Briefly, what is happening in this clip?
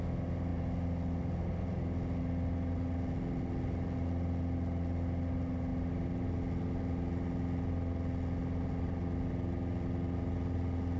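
Piper PA-28 Warrior's four-cylinder Lycoming engine and propeller running steadily at cruise power in flight, heard from inside the cabin.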